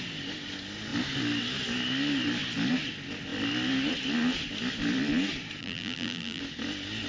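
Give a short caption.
Husqvarna enduro motorcycle engine, heard from the rider's helmet camera, revving up and down in quick, constant throttle changes as it is ridden over rough dirt trail.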